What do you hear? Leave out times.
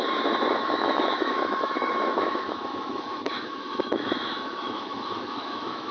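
Motorbike riding along at speed.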